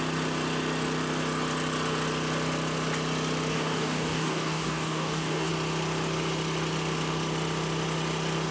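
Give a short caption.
Champion 3500-watt dual fuel inverter generator's single-cylinder engine running steadily on propane.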